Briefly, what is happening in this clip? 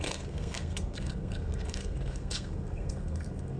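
Biting and chewing spicy mantis shrimp, the shells crunching and cracking in irregular clusters of crisp clicks.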